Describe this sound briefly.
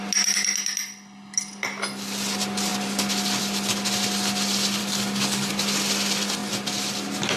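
Clear plastic bag crinkling and rustling as gloved hands rub and toss shrimp inside it to coat them in frying flour.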